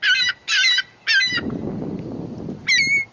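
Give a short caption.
Gulls calling in two runs of rapid, repeated yelping notes.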